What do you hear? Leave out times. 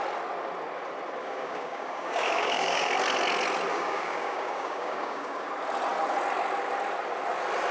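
Diesel engines of vintage double-decker buses pulling away and driving past along a street, one after another in several passes, with a few louder swells as buses come close.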